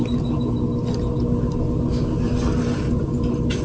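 A steady low rumble with a constant hum, and a brief click right at the start.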